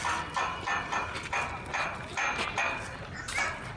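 Footsteps on stone and marble paving at a walking pace, about two sharp steps a second.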